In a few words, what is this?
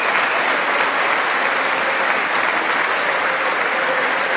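applause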